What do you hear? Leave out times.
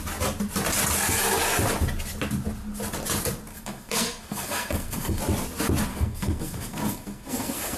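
Large corrugated cardboard box being unfolded and folded into a stool by hand: rustling, creasing and repeated knocks of cardboard flaps.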